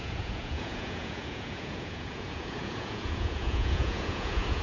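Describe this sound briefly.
Small waves breaking and washing up on a sandy shore.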